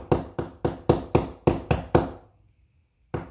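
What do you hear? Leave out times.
Small hammer tapping the securing plate retaining pin into a Desert Eagle's hammer mechanism housing.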